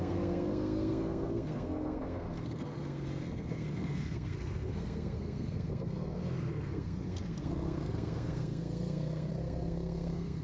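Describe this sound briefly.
Single-cylinder 125 cc four-stroke pit bike engine heard from onboard, revving up and falling back again and again as the bike is ridden through a run of tight corners.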